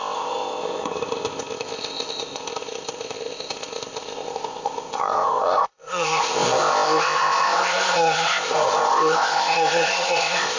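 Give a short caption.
Two-stroke chainsaw ripping lengthwise through a log.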